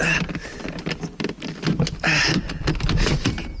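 Plastic dashboard end trim panel of a Volkswagen Touareg being pried off by hand to reach the fuse box: a run of clicks, knocks and plastic rattles as its clips let go.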